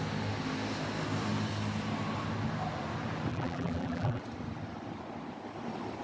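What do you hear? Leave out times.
City street traffic.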